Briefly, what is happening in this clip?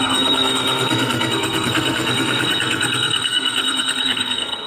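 Milling machine cutting gear teeth with a gear cutter into a blank turned by a dividing head: a steady metallic whine with high ringing tones.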